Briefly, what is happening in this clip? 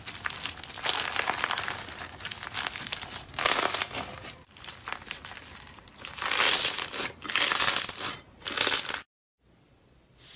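Handled slime. First, a white slime studded with beads is stretched and torn apart with a dense, continuous crackle.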